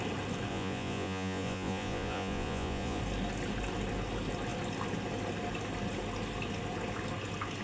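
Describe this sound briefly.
Arcelik 7103 front-loading washing machine filling with water: a steady rush of water running into the still drum, with a steady low hum underneath.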